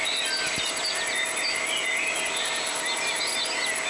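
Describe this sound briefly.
Dawn chorus of many songbirds singing at once at a distance: a dense, unbroken tangle of short chirps and quick whistled sweeps.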